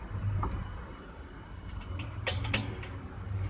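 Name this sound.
grill hardware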